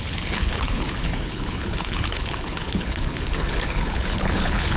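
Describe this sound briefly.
Bicycle tyres crunching over a gravel rail trail, a steady crackle of small ticks.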